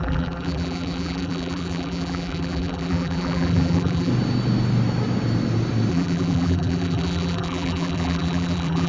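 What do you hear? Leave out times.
A line of Ford Mustangs driving slowly past at low revs, their engines running steadily.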